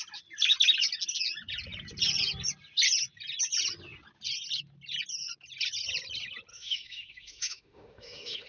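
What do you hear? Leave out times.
A flock of budgerigars chattering: a dense, continuous warble of fast high chirps and twitters in bursts with brief gaps.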